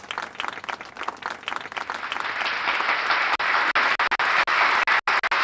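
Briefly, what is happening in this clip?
Audience applause on a film soundtrack played through cinema speakers: scattered clapping swells into dense applause.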